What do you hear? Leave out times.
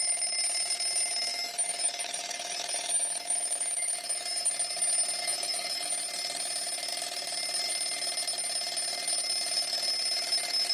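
Antique Junghans mantel alarm clock's alarm bell ringing continuously and steadily, without a break.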